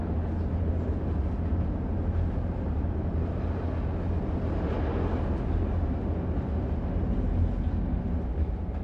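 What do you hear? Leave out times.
Diesel railcar engine running with a steady low rumble.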